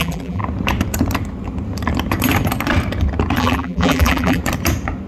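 Metal zipper pulls rattling and clicking as they are pushed and snapped into the built-in TSA combination lock of a hard-shell suitcase, locking it. An irregular run of sharp clicks, thickest from about two to five seconds in.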